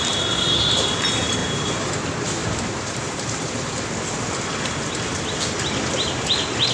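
A bird chirping in a steady series of short high notes, about three a second, starting about five and a half seconds in. Before that, over a faint background, a thin high whistle lasts a couple of seconds near the start.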